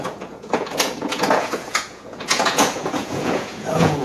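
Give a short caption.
Plastic food packaging crinkling and rustling as groceries are pulled out of a fabric bag and set down on a wooden table, with irregular crackles and light knocks.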